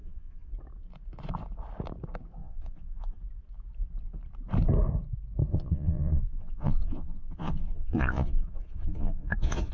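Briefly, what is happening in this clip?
Water sloshing and gurgling around a spearfisher's camera, with irregular knocks and clicks from handling the spear, stringer and a speared fish.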